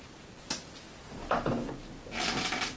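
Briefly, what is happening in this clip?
Half-inch PVC pipes being pushed into plastic corner and T connectors and handled on a wooden tabletop while a frame is assembled: a scatter of sharp plastic clicks and hollow knocks.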